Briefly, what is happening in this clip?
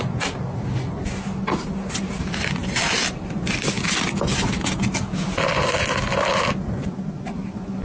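Light handling of paper cups, lids and drip-coffee bags.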